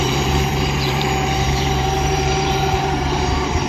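Railway level-crossing barrier arms rising on their electric drive, with a steady low hum throughout and a sudden thump right at the end.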